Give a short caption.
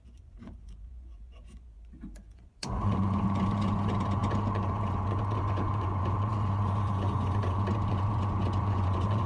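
Light clicks and scrapes of small metal and plastic parts as threaded hold-down clamps are adjusted and tightened on a drill press table.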